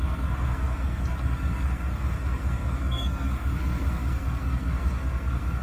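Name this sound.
RC truck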